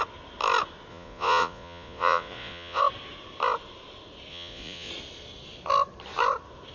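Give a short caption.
A crow cawing over and over, short harsh calls coming in runs of two or three, about twenty in all.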